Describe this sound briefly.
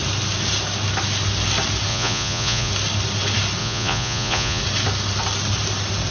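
Rice, chicken and peppers sizzling steadily in oil in an enamelled steel paella pan while a wooden spoon stirs and scrapes through them, with small clicks and an occasional sharper knock of the spoon on the pan. The rice is frying off before the stock is added.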